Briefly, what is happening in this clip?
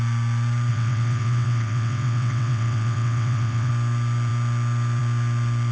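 Brushless outrunner motor (NTM 35-42A 1250Kv) spinning a 10x7 three-blade pusher propeller on an RC foam plane, heard from the onboard camera and held at a steady high throttle in one loud, even pitch.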